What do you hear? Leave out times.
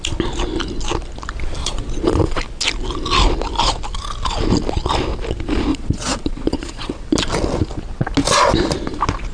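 Freezer frost being chewed close to a clip-on microphone: dense, irregular crunching and crackling.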